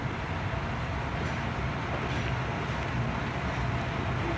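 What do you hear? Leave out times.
KiHa 183 series diesel multiple unit drawing slowly into a station, its diesel engines running with a steady low rumble that grows gradually louder as the train nears.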